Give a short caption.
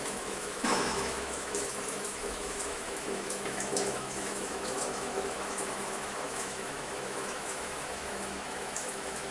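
Shower water running steadily and splashing on tiles and wet clothing, with scattered drips and a few louder splashes.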